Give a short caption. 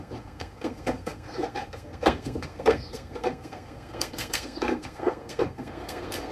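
Irregular clicks, crackles and a few short high squeaks as a fiberglass duckbill spoiler is pried up by hand from a car's trunk lid, its heat-softened adhesive letting go.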